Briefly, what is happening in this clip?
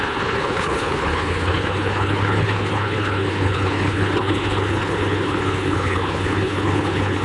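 Heavy diesel dump truck engines running steadily while the beds tip up to unload soil. The low engine note shifts a few times.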